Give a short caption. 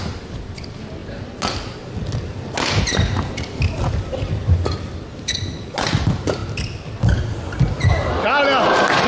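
A long badminton rally.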